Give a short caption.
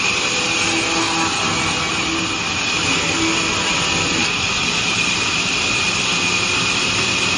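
Large vertical band saw running steadily while ripping a thick wooden slab lengthwise.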